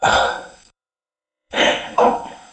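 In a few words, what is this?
breathing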